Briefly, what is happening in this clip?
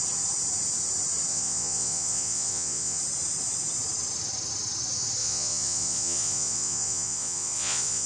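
Insect chorus: a steady, high-pitched drone that slowly dips and swells.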